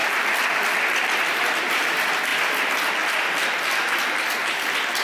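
Audience applauding, a steady dense clapping from many hands.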